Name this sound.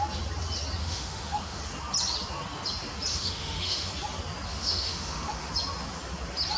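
birds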